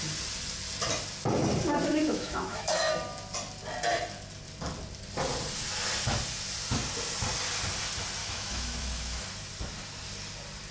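Appam batter sizzling in a hot appam pan, with several clinks and knocks of the ladle and pan, one ringing briefly about two and a half seconds in.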